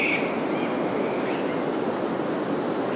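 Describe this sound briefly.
Steady wind through pine trees.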